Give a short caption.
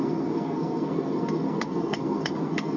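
Hand hammer striking a red-hot steel wrench on the horn of an anvil, bending it round.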